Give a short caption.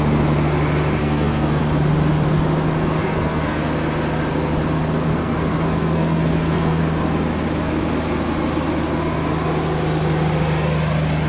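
Diesel engine of a parked Foton vacuum tanker truck idling, a steady low drone throughout.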